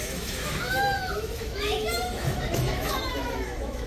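Children's voices, high-pitched calls rising and falling as they play and talk, over a steady background hum.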